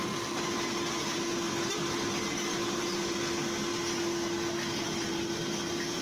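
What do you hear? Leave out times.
Heavy diesel logging trucks loaded with logs running as they crawl past, a steady drone with a held tone that wavers slightly in pitch.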